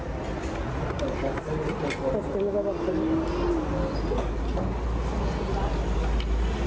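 A woman's voice over a steady low rumble, which grows louder about halfway through.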